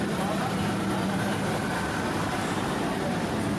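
Roadside street ambience: a steady rumble of passing traffic with indistinct voices of people talking nearby.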